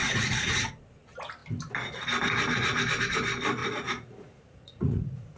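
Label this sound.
whetstone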